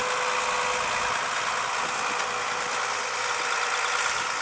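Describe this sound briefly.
New Holland tractor running under load, pulling a JF FTC 955 Pro trailed forage harvester that is picking up and chopping grass, with a steady whine from the chopper. The sound slowly fades as the rig moves past.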